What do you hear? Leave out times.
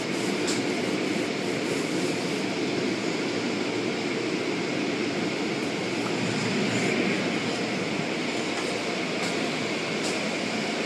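Automatic car wash heard from inside the car: soft-cloth brushes and water spray washing over the body and windows make a steady rushing noise, with occasional light ticks against the glass.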